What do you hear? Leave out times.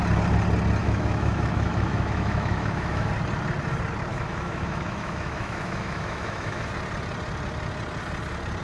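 International DT466 turbo-diesel engine idling steadily.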